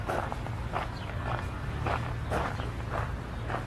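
Footsteps crunching on a gravel path, about two steps a second, over a steady low rumble.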